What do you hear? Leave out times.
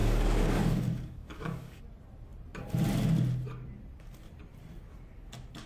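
Industrial sewing machine stitching black piping onto the edge of a canvas bag, run in two bursts.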